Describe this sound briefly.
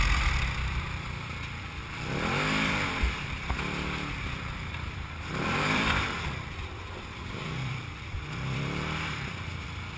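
Can-Am Maverick side-by-side's V-twin engine revving up and easing off again and again under hard driving.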